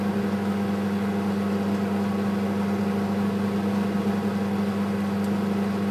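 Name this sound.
microwave oven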